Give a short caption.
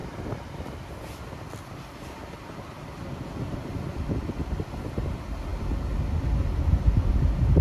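Cabin noise of a 2012 Toyota Prius Plug-in pulling away from a stop.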